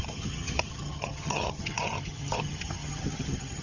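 Close handling noise as a freshly caught tilapia is held and unhooked: scattered small clicks and rustles over a low steady rumble, with two short grating sounds around the middle.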